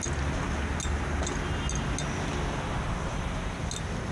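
Steady low rumble of air-conditioning plant machinery, with a few scattered light clicks.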